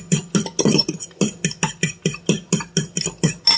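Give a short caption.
Fork whisking raw eggs in a glass mixing bowl.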